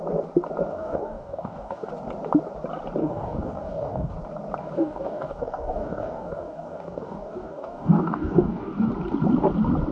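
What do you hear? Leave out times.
Water sloshing and gurgling around a snorkeller's camera as they swim, heard muffled, with many irregular small knocks and crackles throughout.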